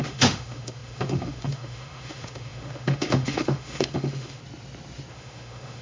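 Green homemade slime squeezed and pressed by hand on a wooden tabletop: faint, scattered sticky clicks and squelches in a few short bunches, stopping about four and a half seconds in.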